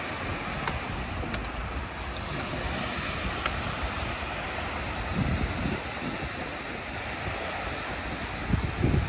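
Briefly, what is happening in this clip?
Wind buffeting the microphone over a steady wash of small waves breaking on a shallow beach.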